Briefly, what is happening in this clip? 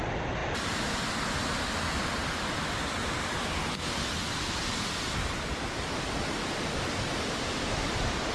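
Waterfall in full flow, its water pouring over rock ledges into the pool below with a steady, loud rush.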